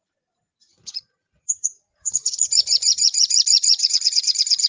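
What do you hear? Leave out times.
Male olive-backed sunbird calling: scattered sharp, high chirps.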